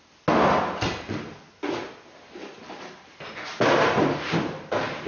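Loud bangs and clatter of hard objects being knocked about: two big bangs, about half a second in and just before four seconds, each dying away over about a second, with smaller knocks in between and near the end.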